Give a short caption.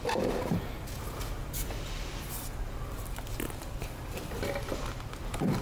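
Scattered clicks and knocks of hands working on a car's damaged front end, handling plastic parts and wiring.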